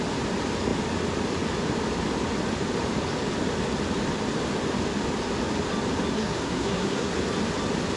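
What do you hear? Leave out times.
Buderim Falls waterfall: water pouring down and splashing in a steady, even rush that does not change.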